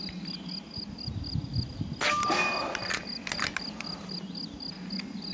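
A 6.35 mm AEA Varmint HP PCP air rifle fires one shot a little over two seconds in: a single sharp crack followed by a brief ringing. About a second later come a few quick metallic clicks.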